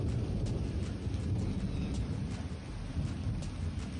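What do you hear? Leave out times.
Heavy hurricane rain falling steadily, with sharp drip ticks.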